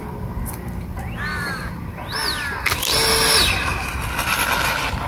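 Electric ducted fan (FMS 70 mm 12-blade EDF with brushless motor) on a radio-controlled truck whining as it is throttled. It gives two quick blips that rise and fall in pitch, then holds a steady high pitch for under a second before winding down.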